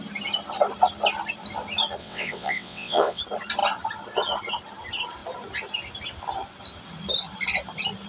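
Sooty-headed bulbul (kutilang) calls: a busy run of short, quick chirps and chattering notes at varied pitches.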